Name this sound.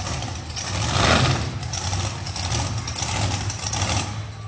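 monster truck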